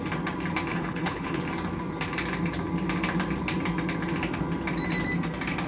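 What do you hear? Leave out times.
Gravity-fed wood pellet boiler running under forced draft: the steady hum of its small muffin fan with a rapid, irregular ticking over it.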